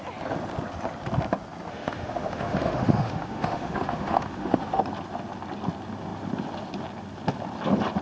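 Toyota 4Runner crawling slowly over a loose-rock trail: tyres crunching on stones with scattered sharp knocks of rock, under a steady hiss of wind on the microphone.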